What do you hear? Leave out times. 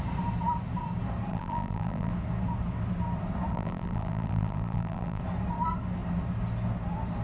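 JR West 223 series 2000 electric train running at a steady pace, heard from inside the car: an even rumble of wheels and bogies on the rail.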